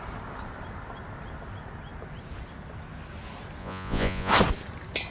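Brief scraping and knocking on the bridge's metal guardrail about four seconds in, as a hand and rope work against the rail to haul up a keep net, over a low steady background of wind and distant traffic.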